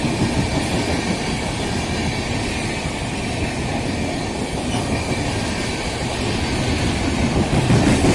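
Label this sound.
train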